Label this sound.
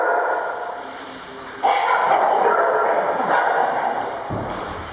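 dog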